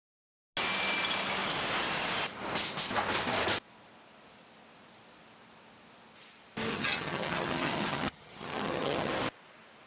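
Three loud stretches of mechanical noise, a rushing din over a steady low hum. Each one starts and cuts off abruptly, and the first ends in a run of sharp clatters.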